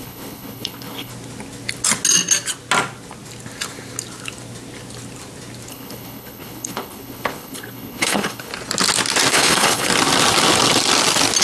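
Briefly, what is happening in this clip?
Crunchy Reese's Puffs cereal being chewed, with scattered short crunches and mouth clicks.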